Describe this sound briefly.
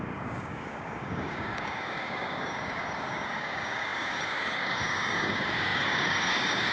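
Boeing 767-200 airliner's jet engines at taxi power, a steady rushing drone with a thin high whine.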